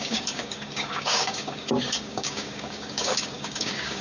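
Eating by hand from steel plates: scattered soft clicks, clinks and wet mouth sounds, with a sharper click about two seconds in.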